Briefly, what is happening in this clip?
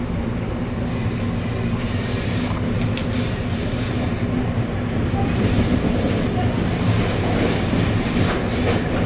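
Amtrak Silver Star passenger train under way, heard from inside the car.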